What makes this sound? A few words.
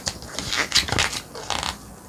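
paper rustling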